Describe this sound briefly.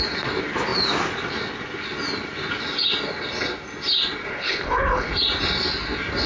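Small birds chirping from a television's speakers.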